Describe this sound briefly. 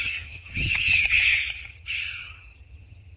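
White storks fighting on the nest.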